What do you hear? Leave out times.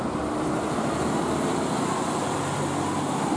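City road traffic.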